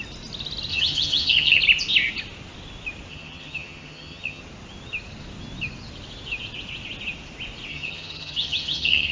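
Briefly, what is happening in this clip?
Forest birdsong.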